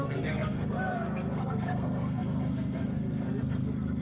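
A vehicle engine idling close by, a steady low hum, with people talking faintly in the background.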